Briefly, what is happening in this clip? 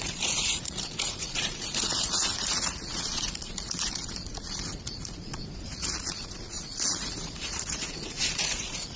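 Fan palm fronds being cut at the base with a knife and pulled away: dry crackling, tearing and rustling of the fibrous leaves, with irregular sharp snaps.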